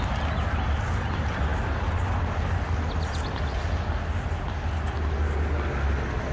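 Footsteps on grass while walking across a lawn, over a steady low outdoor rumble. A brief rapid series of chirps comes about three seconds in.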